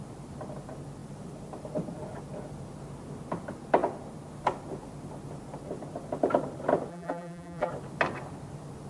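Small sharp clicks and knocks of a screwdriver against plastic interior trim as the trim around the convertible top's main bearing is pried and loosened. They are scattered at first and come more often about five and a half seconds in, over a steady low hum.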